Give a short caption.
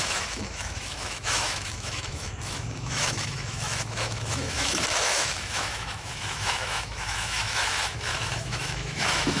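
Plastic bag packed with foam takeaway boxes rustling and scraping against a wooden bench as it is handled and lifted, with a few sharp knocks.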